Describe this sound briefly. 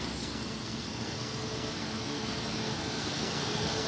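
A São Paulo Metro Line 1 train running past on elevated track.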